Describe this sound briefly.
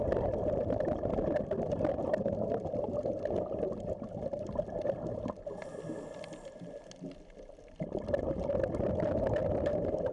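Muffled underwater rushing and gurgling of water and air bubbles, heard through a submerged camera.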